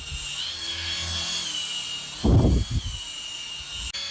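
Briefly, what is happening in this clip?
Doraemon flying toy, a small rechargeable helicopter with two stacked rotors, buzzing in flight.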